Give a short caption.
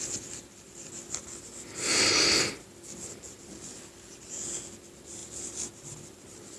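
Stylus rubbing and tapping faintly on a tablet screen while handwriting is erased.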